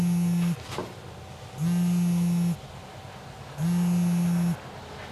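Telephone ringback tone from a phone placing a call: a low steady tone about a second long, repeating three times with a second's gap between, and a fourth starting at the very end.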